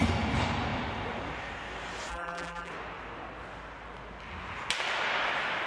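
Ice hockey rink noise around a faceoff: a short steady high tone cuts off just after the start, followed by a knock. About four and a half seconds in, a single sharp crack of stick on puck or stick on stick as the puck is dropped, then louder scraping of skates on ice as play starts.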